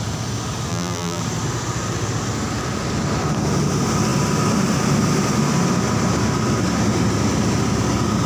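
Steady low drone of a ship's engines and machinery heard on deck, with a faint steady whine above it; it grows louder about two and a half to three and a half seconds in.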